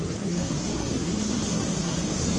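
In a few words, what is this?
engine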